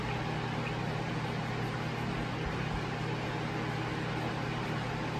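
Steady low hum with an even hiss over it, the running noise of a kitchen appliance or fan.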